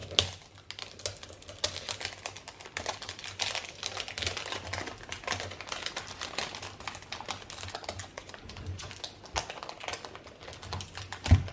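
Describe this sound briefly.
Paper wrapping on a small gift box being unfolded by hand.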